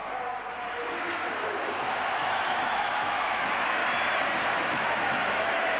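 Stadium crowd noise from the stands, a steady roar that swells over the first couple of seconds and then holds level.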